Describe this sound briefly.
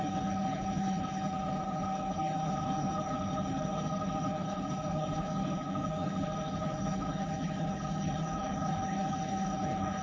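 Steady drone of a helicopter's turbine engine and rotor: several held whining tones over a low rumble, with a faint drift in the highest whine.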